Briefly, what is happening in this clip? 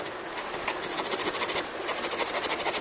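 Hand pruning saw cutting down into an upright wooden log, in quick rhythmic back-and-forth strokes.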